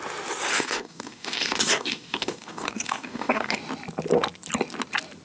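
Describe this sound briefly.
Close-miked biting and chewing of a strawberry cream tart with a dark cookie-crumb crust, with many irregular crunches.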